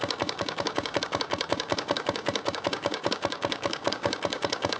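GOG eNMEy mechanical paintball marker firing rapidly on compressed air, an even string of shots at about seven a second.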